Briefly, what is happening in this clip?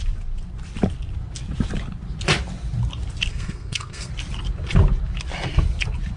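Footsteps and handling noises around a Lexus SUV as its doors are opened and shut: scattered clicks and crackles with a few sharper thumps.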